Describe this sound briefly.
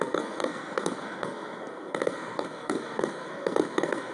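Fireworks going off.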